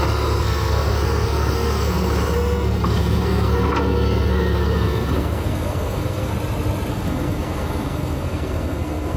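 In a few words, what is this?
excavator engine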